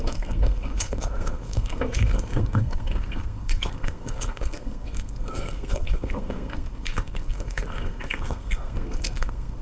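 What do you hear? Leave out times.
Close-miked eating of a braised rabbit head: chewing and sucking meat off small bones, with many short sharp clicks and smacks.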